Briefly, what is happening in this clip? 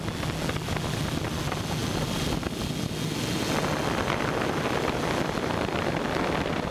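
Hexacopter's electric motors and propellers buzzing in flight, heard from the camera on board, with a steady low hum that fades and comes back as the motor speed shifts. Wind buffets the microphone throughout.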